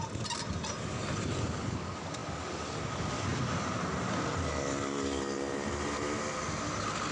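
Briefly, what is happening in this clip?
Road traffic and wind rushing on the microphone, heard from a moving bicycle, with frequent sharp clicks and rattles.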